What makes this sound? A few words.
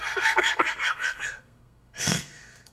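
human voice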